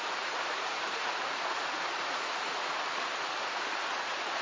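Shallow stream rushing over rocks close by: a steady, even water noise.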